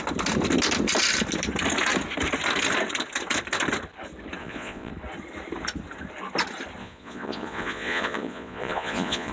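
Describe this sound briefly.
Red snapper flopping and slapping against the boat deck.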